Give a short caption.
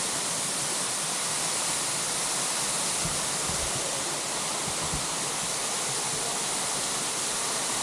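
Waterfall: a steady rushing of falling water.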